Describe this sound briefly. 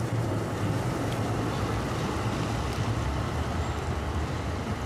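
Tram running.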